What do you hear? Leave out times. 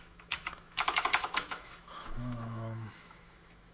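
Computer keyboard keystrokes in quick flurries, as keys and shortcuts are typed in a code editor.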